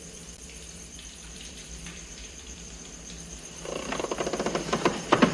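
Water splashing and dripping as a hand scoops it over a head, a quick patter of small splashes starting about three and a half seconds in, over a faint steady film-soundtrack hum.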